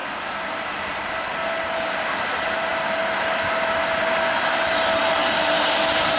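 Trenitalia E464 electric locomotive hauling a passenger train as it approaches, with wheel and running noise growing steadily louder. A steady whine runs over it and dips slightly in pitch near the end.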